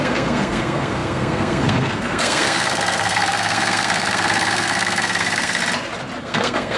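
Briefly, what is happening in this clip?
Hidromek backhoe loader's diesel engine running under load.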